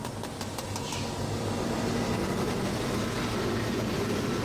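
A motor vehicle engine running with a steady low hum, growing louder over the first three seconds. About six quick clicks sound in the first second.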